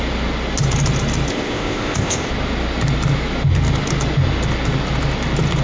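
Computer keyboard being typed on: quiet, irregular runs of key clicks as a name is entered letter by letter.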